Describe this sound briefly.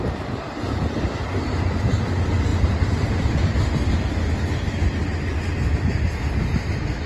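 Freight train's double-stack container cars rolling past: a steady rumble of steel wheels on the rails, with occasional sharper knocks.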